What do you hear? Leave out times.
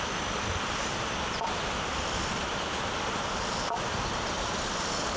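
Wooden walking stick tapping on an asphalt path while walking.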